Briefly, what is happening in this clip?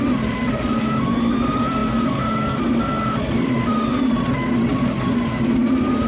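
Delta 3D printer running a print: its stepper motors whine, the pitch rising and falling in short glides as the print head moves. A steady hum from the hotend cooling fan sits under it.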